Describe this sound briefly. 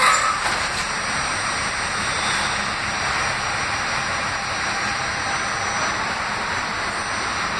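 Inside an R68A New York subway car under way: steady rumble and rattle of wheels on the track.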